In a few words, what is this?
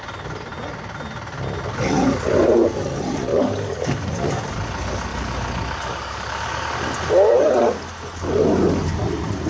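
tiger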